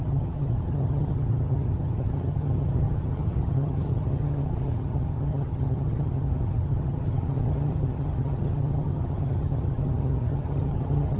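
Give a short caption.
Steady low rumble of a car driving through a road tunnel, heard from inside the cabin: road and tyre noise with the engine underneath.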